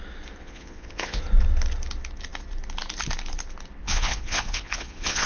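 A 2020 Topps Allen & Ginter card pack wrapper being torn open and crinkled by hand: a run of crackling rustles that starts about half a second in and is loudest near the end.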